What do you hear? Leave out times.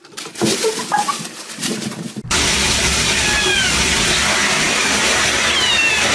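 A few short knocks.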